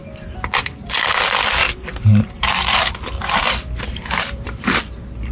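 Crunching bites and chewing of crisp cream cheese toast: a run of crunches about every half second to second, the first and longest about a second in.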